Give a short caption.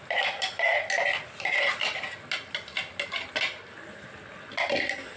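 A spoon clinking and scraping against a bowl and a steel kadai as tomato paste is scraped into the pan.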